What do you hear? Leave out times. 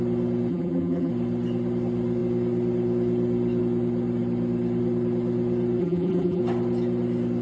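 Countertop microwave oven running mid-cycle: a steady electrical hum throughout, with a few faint ticks.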